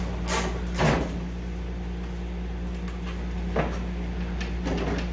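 Ratchet and socket unbolting the window regulator inside a Chevy C10 truck door: a few scattered metal clanks against the door's sheet-metal inner panel, over a steady low hum.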